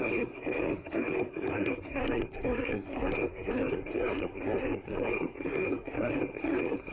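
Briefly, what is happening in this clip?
NOAA-18 weather satellite APT signal at 137.9125 MHz, played through an ICOM IC-9100 receiver.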